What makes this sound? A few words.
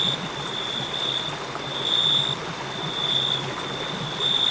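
insect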